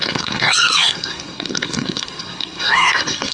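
Newborn kittens mewing: two short, high-pitched cries, each rising then falling in pitch, about half a second in and again about three seconds in, over steady purring.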